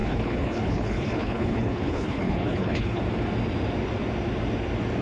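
Steady low rumble of trains at a railway station in the distance, with no distinct events.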